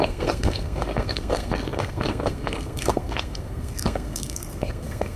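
A person chewing a crisp meringue cookie: dense, irregular crunches that thin out near the end.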